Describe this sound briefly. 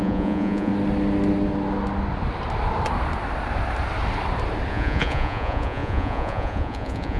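Wind rushing over an action camera's microphone and tyre noise while riding a mountain bike beside traffic, with passing vehicle engines.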